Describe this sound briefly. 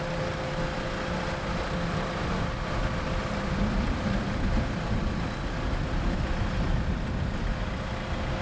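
Renault Master 135 dCi van's diesel engine idling steadily.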